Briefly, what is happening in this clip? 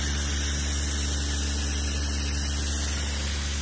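Three-cylinder diesel engine of an Airman PDR 90S rotary air compressor catching and starting.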